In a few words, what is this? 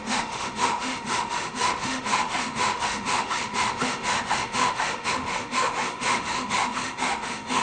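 hand saw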